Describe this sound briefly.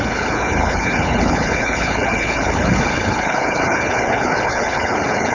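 Airbus (Eurocopter) EC135 T2 helicopter running close by: its twin turbine engines and rotors give a loud, steady rushing noise with a thin, steady turbine whine on top.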